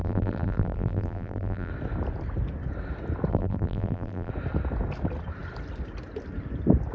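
Wind buffeting the microphone over choppy river water: a steady low rumble with irregular pops, gusting about three and a half seconds in and again near the end.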